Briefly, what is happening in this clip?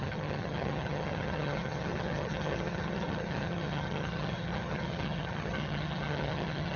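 Nathan P5 air horn on a BNSF GE ES44AC locomotive sounding as the engine passes.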